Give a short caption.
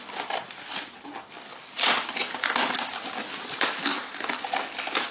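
Scissors snipping through the cardboard ties that hold toy blaster parts in their packaging tray, with the cardboard rustling and crinkling as it is handled: a quick, irregular run of sharp snips and crackles.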